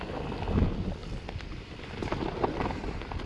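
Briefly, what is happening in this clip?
Mountain bike riding a dirt singletrack: wind buffeting the microphone and tyre noise on the trail, with frequent irregular knocks and rattles from the bike going over bumps.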